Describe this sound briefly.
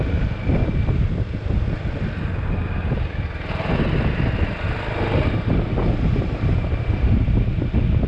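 Motorcycle engine running while riding, with wind buffeting the microphone in a steady low rumble.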